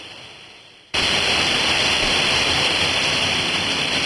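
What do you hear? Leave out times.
Heavy rain pouring down in a summer thunderstorm, a steady loud hiss.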